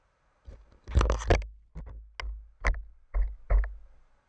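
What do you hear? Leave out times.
Irregular sharp knocks and clicks with a low water rumble, picked up through a submerged camera's housing as a big swimbait is worked right against the lens.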